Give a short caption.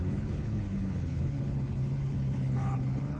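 A group of motorcycles idling and revving, their engine pitch rising and falling again and again.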